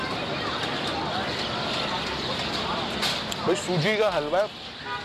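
Street traffic noise, a steady din of passing vehicles, with a person's voice breaking in about three and a half seconds in and again near the end.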